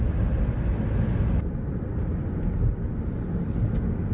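A moving car heard from inside the cabin: a steady low rumble of engine and tyres on the road. The higher hiss drops away about one and a half seconds in.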